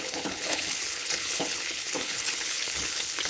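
Boiled beef bone pieces sizzling and crackling steadily in their rendered fat in a frying pan, pushed around with a slotted plastic spatula.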